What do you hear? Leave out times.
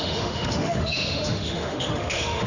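A basketball bouncing on a hardwood gym floor during play, with repeated sharp knocks that echo in a large hall, over background voices of players and spectators.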